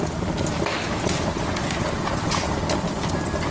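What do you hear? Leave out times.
Wood fire burning in an open fireplace: irregular crackles and pops from the burning logs over a low steady rumble of the flames.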